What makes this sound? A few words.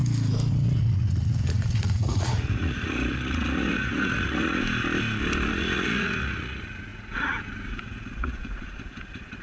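motorcycle engine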